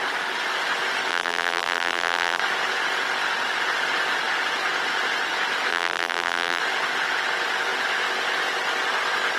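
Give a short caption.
A motor running steadily: a continuous hum with several held tones over an even hiss.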